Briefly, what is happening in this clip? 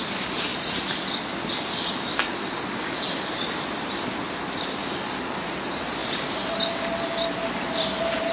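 Small birds chirping repeatedly in the trees over a steady outdoor background noise.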